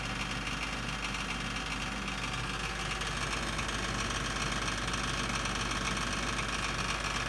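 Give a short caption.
2003 Carrier gas furnace running, its draft inducer motor making a loud, steady mechanical noise from worn bearings.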